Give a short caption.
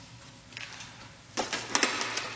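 Scattered metallic clicks, knocks and short scrapes from hands handling parts of a VW Polo 6R rear brake caliper.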